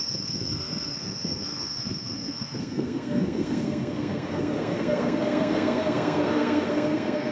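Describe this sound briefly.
Express train hauled by a WAP-7 electric locomotive running past at speed: continuous rumble and clatter of steel wheels on the rails.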